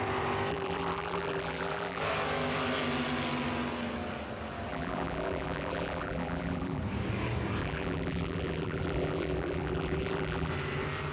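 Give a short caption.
A pack of IMCA 305 sprint cars' small-block V8 engines running at race speed, several engines heard together.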